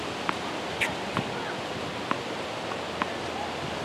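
Steady outdoor wind-like noise with a handful of short, sharp pops at irregular spacing from tennis balls striking the hard court and rackets.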